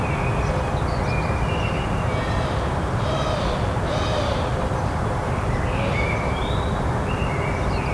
FenetreRue 24 Rue Edmond Nocard, Maisons-Alfort, France - Quiet Morning in Maisons-Alfort during covid-19
Quiet morning recording in Paris Suburb urban rumor birds
It's 6 o clock. We can here some Feral parrots, it's wild birds, witch are spreading into Paris Suburb for a few years
During Covid 19 containment
Recorder: Zoom H4Npro